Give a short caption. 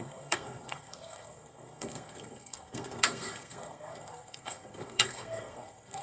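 Metal spoon stirring soup in an aluminium pot, knocking and scraping against the pot's side in scattered sharp clinks.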